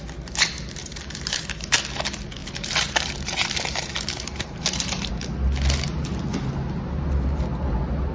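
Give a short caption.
The foil wrapper of a Magic: The Gathering draft booster pack being torn open and crumpled by hand.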